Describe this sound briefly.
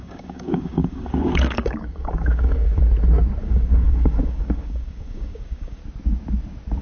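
Water buffeting a GoPro in its waterproof housing underwater: a heavy, uneven low rumble that swells and fades.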